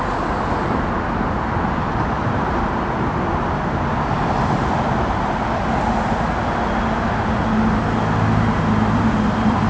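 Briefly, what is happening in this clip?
An approaching train rumbles, growing louder.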